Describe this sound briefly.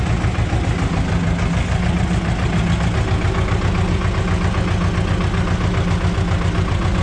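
Tractor diesel engine running steadily soon after a cold start in frost, heard from inside the cab.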